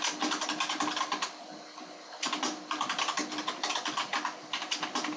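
Fast typing on a computer keyboard, a quick run of key clicks that stops briefly about one and a half seconds in, then carries on.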